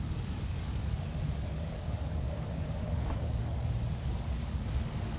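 Deep, steady rumble, then a sudden louder boom near the end.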